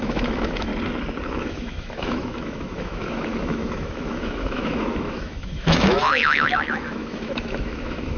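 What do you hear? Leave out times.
Mountain bike riding down a rough trail: a steady rush of wind on the microphone and tyre noise.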